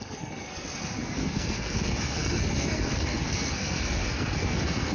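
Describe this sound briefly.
Passenger train's brakes squealing as it slows into a station, a loud high-pitched squeak over the rumble of the coaches on the rails.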